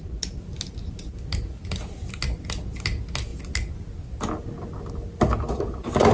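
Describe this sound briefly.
Small plastic parts of a toy record-cutting kit being handled and fitted together.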